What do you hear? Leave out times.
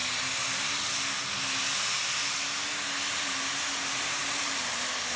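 Diesel engine of a pulling tractor at full throttle, dragging the weight-transfer sled down the track: a loud, continuous roar with a high whine over it.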